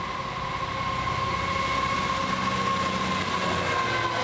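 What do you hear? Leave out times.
A passenger train runs past a station platform, its wheels clicking over the rail joints.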